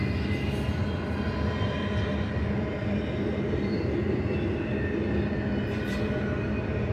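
Container cars of a BNSF double-stack intermodal train rolling past: a steady rumble of steel wheels on rail, with faint high ringing tones over it.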